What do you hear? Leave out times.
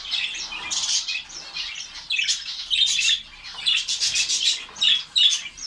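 A flock of zebra finches calling non-stop: many short, high chirps overlapping in a dense, busy chatter.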